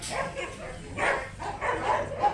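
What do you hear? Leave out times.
Several dogs barking and yipping over one another, almost without pause.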